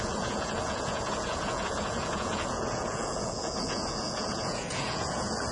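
Handheld butane jet torch hissing steadily as its flame is played over heat-shrink crimp terminals to shrink them onto the wire.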